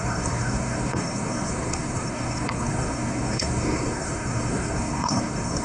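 Five sharp, separate clicks from the camera's buttons and dial being worked while focusing, over a faint steady hiss.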